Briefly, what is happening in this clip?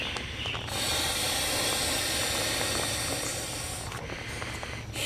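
Breath blown by mouth into the valve of an inflatable sleeping pad.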